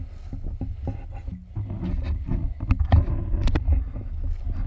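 Footsteps crunching through deep snow, uneven and continuous, over a steady low rumble, with a few sharp clicks a little past the middle.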